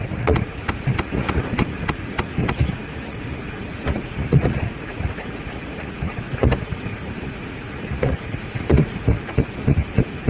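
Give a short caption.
Irregular clicks and knocks of a computer keyboard and mouse being worked, coming in clusters, over a low steady rumble of room noise.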